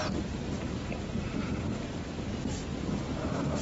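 Ballpoint pen writing on a paper workbook page: faint, irregular scratching of short pen strokes.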